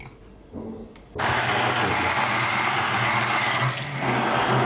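Hand-held stick blender switched on about one and a half seconds in, running steadily with a constant high motor whine as it blends a thick curd, yogurt and gelatin mixture in a tall plastic jug.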